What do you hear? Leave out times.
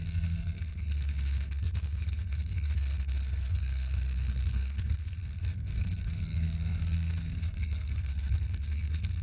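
Moped engine running under way, with a heavy low rumble of engine and road noise. Its note swells and eases a few times as the throttle is opened and closed.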